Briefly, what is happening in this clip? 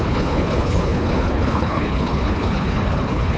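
Bus engines running at a terminal stop, with the steady low rumble of idling coaches and road traffic around them.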